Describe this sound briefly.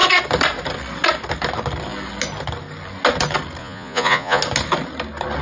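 Two Beyblade X spinning tops, Dransword 3-60 Flat and Krabeus, battling in a plastic stadium, heard as irregular bursts of sharp plastic-and-metal clacks as they strike each other and the stadium walls.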